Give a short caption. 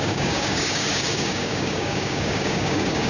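Steady hum of factory production-line machinery.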